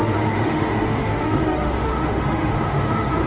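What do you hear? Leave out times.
Electric metro train running past along a station platform: a steady rumble of wheels and running gear, with a thin steady high tone running through it.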